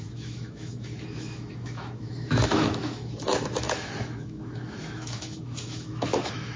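A hand handling the shrink-wrapped cardboard blaster boxes of baseball cards: a few short knocks and rustles, the loudest about two seconds in, over a steady low hum.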